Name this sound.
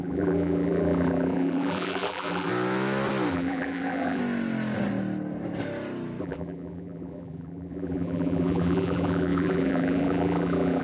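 car engine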